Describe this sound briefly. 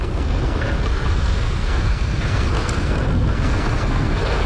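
Mountain bike descending a dirt forest trail at speed: wind buffeting the microphone as a steady low rumble, over tyre noise and the clicks and rattle of the bike.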